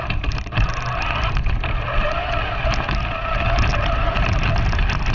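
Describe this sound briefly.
Large battery-powered RC 4x4 truck's electric motor and gearbox whining as it drives through snow, heard from a camera mounted on the truck, over a heavy low rumble from the chassis.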